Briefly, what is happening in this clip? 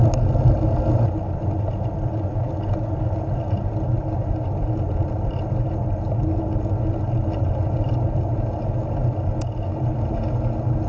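Steady wind rush and rolling road rumble on the microphone of a camera riding on a moving recumbent trike, with no engine.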